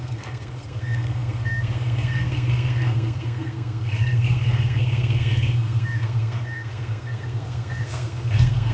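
Loaded dump truck reversing: its diesel engine runs with a steady low rumble while the reversing beeper sounds a short high beep about twice a second. Near the end the engine grows louder briefly, then its note drops sharply while the beeping continues.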